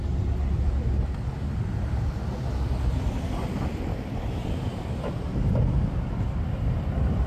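Street traffic: a motor vehicle's engine running close by, loudest about five and a half seconds in.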